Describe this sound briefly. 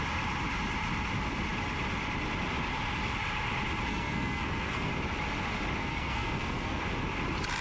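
Steady wind noise rushing over the camera microphone during a fast road-bike descent, with a faint steady hum above it.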